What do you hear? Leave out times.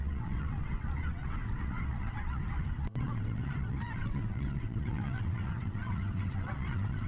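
A large flock of geese honking, many calls overlapping without a break, over a steady low rumble.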